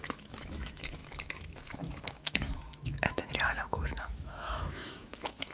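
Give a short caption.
Close-miked chewing of shrimp fried rice, with wet mouth sounds and many small clicks.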